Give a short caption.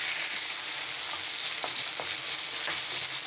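Chicken and onions in soy sauce sizzling steadily in a frying pan while a wooden spatula stirs them, with scattered light clicks and scrapes of the spatula against the pan.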